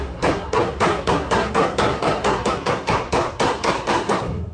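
Hammer beating out a damaged car body panel: a fast, even run of metal blows, about four a second, stopping shortly before the end.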